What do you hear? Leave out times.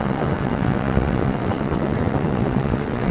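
New Jersey Transit trains moving through the station tracks: a steady rumble of wheels on rail as a multilevel commuter train pulls away and a locomotive-hauled train approaches.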